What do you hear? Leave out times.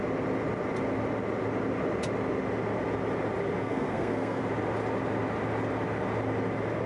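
Steady cabin noise of a Bombardier CRJ-200 regional jet in cruise: an even rush of airflow with the drone of its rear-mounted General Electric CF34 turbofans, carrying several steady hum tones.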